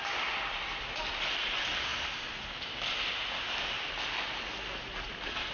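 Steady, noisy din of an ice hockey rink during play, with faint scattered clicks.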